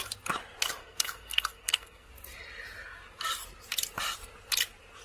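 Close-miked dry mouth sounds: a quick run of sharp tongue clicks and smacks, a soft hiss about two and a half seconds in, then a few more scattered clicks.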